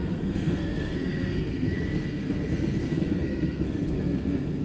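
Loaded coal hopper cars of a CSX freight train rolling past: a steady low rumble of wheels on rail. A faint, thin high squeal runs for a couple of seconds in the middle.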